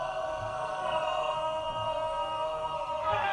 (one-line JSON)
{"title": "Tempelhofer Feld, Berlin, Deutschland - Tempeltofu excerpt #2", "date": "2012-08-18 15:40:00", "description": "Tempeltofu, by Tomomi Adachi, composition for voices, vuvuzelas, bicycles and trombones.", "latitude": "52.48", "longitude": "13.41", "altitude": "44", "timezone": "Europe/Berlin"}